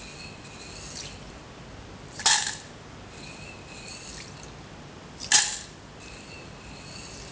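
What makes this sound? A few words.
beans in pan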